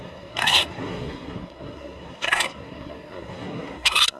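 An animal's short, wavering pitched calls, three of them about a second and a half to two seconds apart, over a steady low background rumble.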